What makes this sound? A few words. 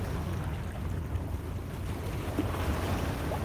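lake waves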